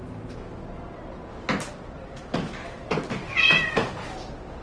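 Footsteps coming down stone stairs, a few sharp steps, and a cat meowing once about three and a half seconds in.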